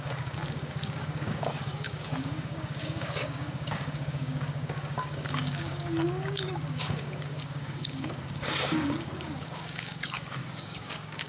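Outdoor ambience: a steady low hum, with a few short animal calls and bird chirps over it and scattered sharp clicks.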